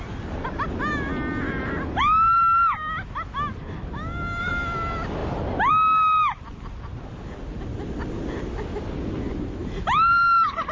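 A person screaming: three long, high shrieks with shorter squeals between them, over a steady low rush of wind.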